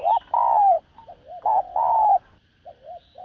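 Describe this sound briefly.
Spotted dove cooing over and over.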